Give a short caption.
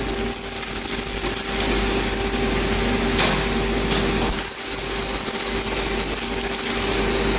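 Robotic MIG welding arcs crackling steadily as two torches weld a steel frame, over a steady hum, breaking off briefly a few times between welds.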